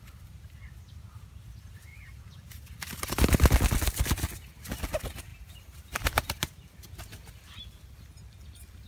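A captured dove beating its wings in a person's grip: a fast flurry of wingbeats starting about three seconds in and lasting over a second, then two shorter flurries.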